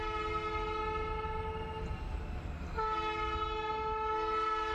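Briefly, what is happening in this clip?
EMD SD40-2 diesel locomotive sounding its chime air horn for a grade crossing: three blasts, the last the longest.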